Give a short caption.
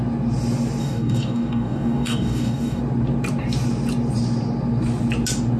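Small clicks and taps from handling a glass hot-sauce bottle and a wooden tasting spoon.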